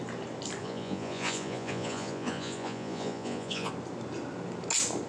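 Two people eating a snow crab seafood boil: quiet chewing and small mouth and shell clicks, with one short, loud click about four and a half seconds in.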